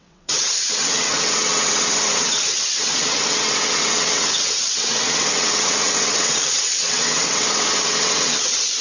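Wagner airless paint sprayer spraying paint onto a wall: a loud steady hiss of paint atomising at the gun tip over the steady hum of the pump. It starts abruptly about half a second in and dips briefly about every two seconds.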